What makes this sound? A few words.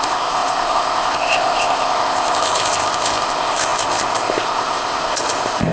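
chopsticks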